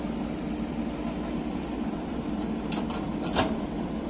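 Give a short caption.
Steady diesel engine drone from the excavator and pickup as the pickup is pulled back onto the track by a strap.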